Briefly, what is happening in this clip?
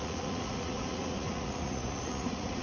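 Vehicle engine running with road noise while driving at a steady speed.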